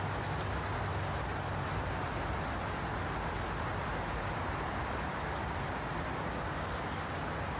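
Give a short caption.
Steady outdoor background noise: an even hiss over a faint low hum, with a few faint rustles of dry fallen leaves.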